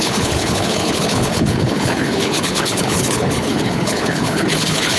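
Irregular scraping and rubbing as hands work at the copper pipes and service valves of a split air conditioner's outdoor compressor, over a steady background noise.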